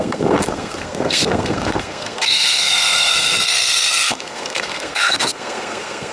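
Electric hand drill with a hole saw cutting holes in the boat's wooden deck. It runs in short trigger blips and one steady whine of about two seconds starting a little after halfway in.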